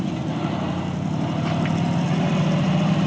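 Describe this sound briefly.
1955 Ford F700 dump truck's V8 engine idling low.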